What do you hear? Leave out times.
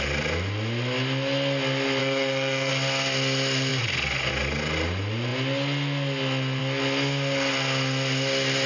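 Arctic Cat 1100 turbo snowmobile engine, a turbocharged three-cylinder four-stroke, being started on a test bench.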